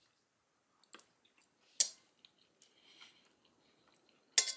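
A metal fork clinks against a plate three times, about a second in, at two seconds, and loudest near the end with a brief ring, with faint chewing between.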